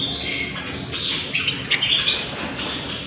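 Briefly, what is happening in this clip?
Many caged canaries chirping and singing at once, short high chirps and trills overlapping throughout.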